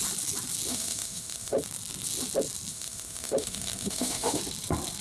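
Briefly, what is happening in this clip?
Marinated lupin tempeh cubes frying in hot oil in a pan: a steady sizzle with a few short sharp pops.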